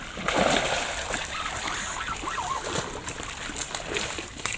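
A hooked snakehead splashing in shallow water as it is pulled to the bank, loudest about half a second in and quieter after. Two sharp clicks near the end.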